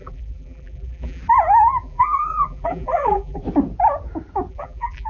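Young puppies whining. About a second in come two drawn-out, arched whines, followed by a string of shorter falling whimpers, a few a second.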